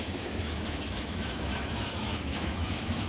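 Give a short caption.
Double-stack intermodal container train rolling past close by.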